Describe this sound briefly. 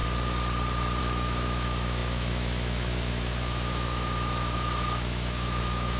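Steady electrical hum and hiss of an old camcorder videotape recording.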